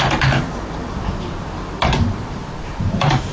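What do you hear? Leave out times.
Computer keyboard keys being typed as a password is entered.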